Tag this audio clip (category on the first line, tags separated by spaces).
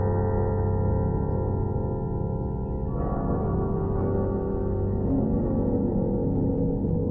Soundscapes > Other
dischordant wind strings swells storm